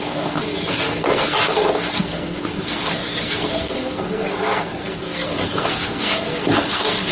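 Handling sounds of a newborn puppy being picked up off a plastic weighing tray: a sharp knock about a second in, rustling, and another knock near the end, over a steady low hum.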